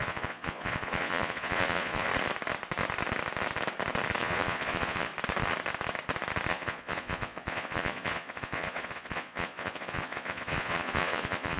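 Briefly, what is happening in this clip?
Firecrackers going off in a dense, continuous rapid popping.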